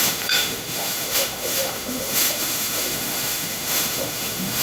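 Kitchen shears cutting into a cooked king crab leg: a sharp click with a brief ring about half a second in, then soft cracking and scraping of the shell.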